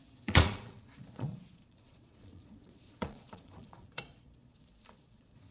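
A loud clunk about half a second in, then a softer thump and a few lighter knocks and clicks, one with a brief metallic rattle: laundry being handled at a washing machine.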